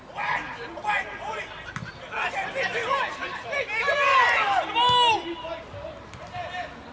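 Footballers shouting to one another during play, several short overlapping calls that are loudest and busiest from about three and a half to five seconds in.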